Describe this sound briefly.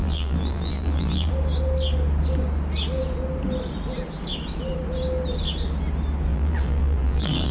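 Small garden songbirds singing.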